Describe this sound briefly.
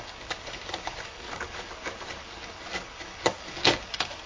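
Irregular sharp clicks and taps of a metal driver working screws on the soft starter's metal housing and terminal block.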